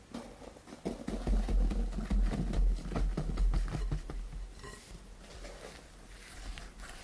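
Dry almond flour and powdered sugar poured onto meringue in a glass bowl, with a run of low thumps and knocks, loudest in the first half. After that a spatula folds the powder into the meringue with soft scraping and rustling.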